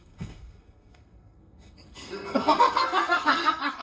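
A single thump about half a second in, then a person laughing loudly in short, choppy bursts from about two seconds in until the sound cuts off.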